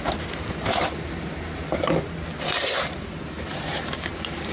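Parts of a valve spring and retainer kit being handled: a few separate small clicks and clinks with some rustling, the sharpest click about two seconds in.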